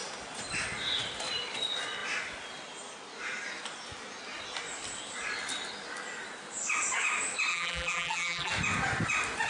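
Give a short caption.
Wild birds calling.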